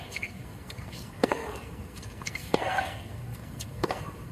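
Tennis rally: a racket strikes the ball three times, about 1.3 seconds apart, each sharp hit followed by a short grunt from the player.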